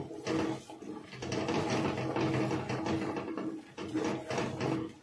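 Wooden spatula stirring and scraping a thick masala paste frying in oil in a metal kadhai, in repeated irregular strokes over a steady low hum. The paste is fried to the point where the oil has separated.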